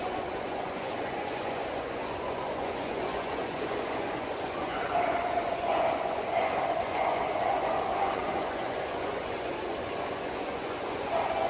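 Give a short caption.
Steady background noise of a busy show hall.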